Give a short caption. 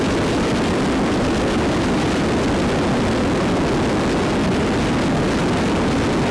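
Motorcycle cruising at steady highway speed: a constant loud rush of wind on the microphone over the engine's drone, with no change in pace.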